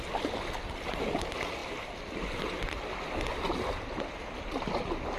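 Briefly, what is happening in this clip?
Kayak paddle strokes dipping and splashing, with the river's moving water rushing and gurgling around a whitewater kayak's hull.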